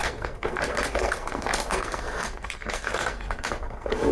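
Metallized anti-static bag crinkling and crackling as it is handled and lifted out of the motherboard box, in many small irregular crackles.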